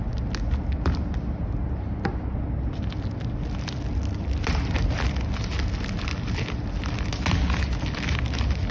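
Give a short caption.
Bubble-lined plastic mailer bag being crinkled and torn open by hand.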